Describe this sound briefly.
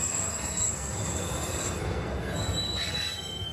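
Freight train cars rolling past with a steady low rumble and clanking, over which the steel wheels squeal against the rail.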